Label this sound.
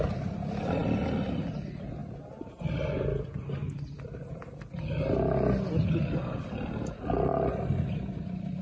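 tiger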